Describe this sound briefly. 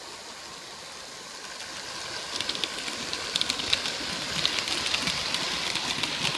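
H0-scale model train running on layout track.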